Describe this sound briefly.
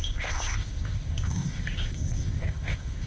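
Wind rumbling on the microphone, with scattered light knocks and clicks and faint short high chirps.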